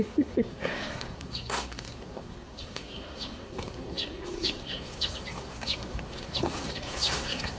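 Small wild birds chirping outdoors in scattered short, high calls, with a brief laugh of four short pulses at the very start.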